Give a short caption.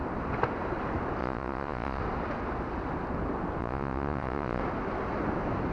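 Steady wash of sea water along the rocks mixed with wind buffeting the action camera's microphone.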